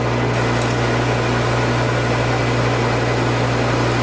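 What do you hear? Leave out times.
Manual metal lathe running steadily, its motor and geared headstock giving an even hum, with a few faint light clicks.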